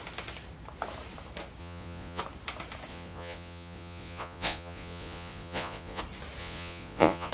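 Scattered light clicks and taps, irregular and about one or two a second, from handling a small foam paint roller as it spreads a topcoat over a tabletop. The sharpest tap comes near the end.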